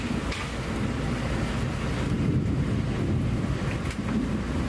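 Steady, loud low rumble of outdoor noise with a thinner hiss above it.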